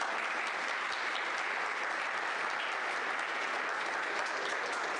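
Loud, steady applause from a seated audience, many hands clapping at once.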